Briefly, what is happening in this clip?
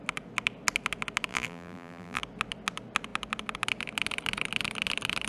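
Typing on a mechanical keyboard fitted with stock, unlubed Akko CS Silver linear switches in a brass-plated Tofu65 V3 with ASA-profile keycaps.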